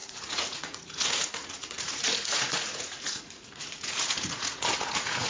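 Clear plastic sleeve crinkling in irregular rustles as it is handled and opened to take out the magazine inside.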